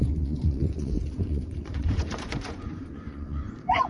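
A dog's paws knocking on a metal agility dog walk as it runs along it, in a few short clusters of knocks over a low rumble.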